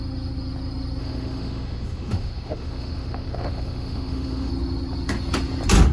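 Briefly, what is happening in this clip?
Scania P360's five-cylinder diesel engine idling steadily with a low hum.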